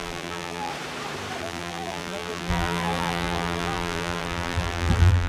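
Steady outdoor hiss with faint voices, then uneven wind rumble on the microphone from about halfway through, loudest shortly before the end.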